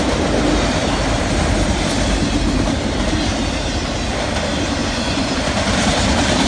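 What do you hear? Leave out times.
Empty autorack freight cars rolling past close by, their steel wheels running steadily on the rails.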